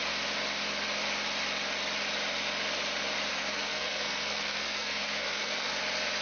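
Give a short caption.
Kubota compact tractor's diesel engine running steadily while it pulls a ridger through the soil.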